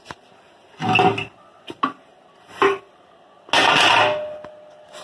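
A few separate metallic clanks and knocks of metal parts being handled. The loudest comes about three and a half seconds in and leaves a short ringing tone.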